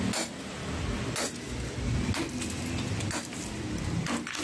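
A hammer striking the concrete cover of a wall tomb to break it open: sharp clinking blows about once a second, two of them close together near the end.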